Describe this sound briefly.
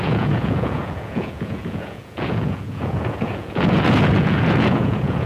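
Close-quarters battle: rifle fire and explosions going off in a dense, near-continuous run.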